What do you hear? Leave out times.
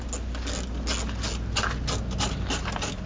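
Ratchet wrench clicking through a quick, irregular run of strokes while fixings are worked on during fitting of a truck fender and light, over a low steady hum.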